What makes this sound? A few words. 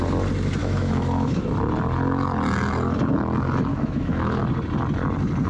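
ATV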